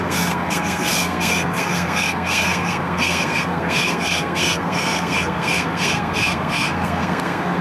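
BNSF diesel freight locomotive running with a steady low hum. Over it comes a rhythmic series of short scratchy sounds, about three a second, that stops about seven seconds in.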